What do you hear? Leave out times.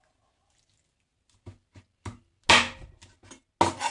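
Meat cleaver chopping raw chicken on a cutting board: sharp chops, some single and some in quick clusters.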